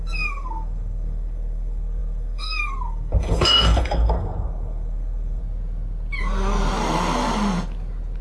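A kitten gives two high, falling mews, about two seconds apart. About three and a half seconds in comes a loud, sudden burst, the loudest sound. Near the end an adult cat hisses for over half a second in threat.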